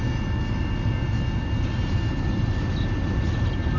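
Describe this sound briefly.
Freight cars of a long mixed freight train rolling past a level crossing, heard from inside a car: a steady low rumble of wheels on rail, with a faint high steady tone over it.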